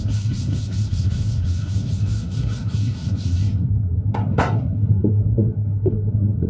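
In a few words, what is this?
whiteboard eraser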